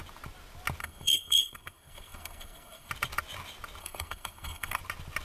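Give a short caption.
Mountain bike clattering and rattling over a rough dirt trail, with a low rumble underneath.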